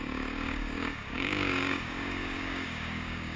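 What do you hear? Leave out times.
Suzuki DR-Z dual-sport motorcycle's single-cylinder engine running under way, with wind and road noise.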